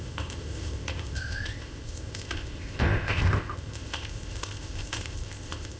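Keys jangling and clicking in the front door's lock, then the wooden door opening with a thud about two and a half seconds in, followed by more light clicks.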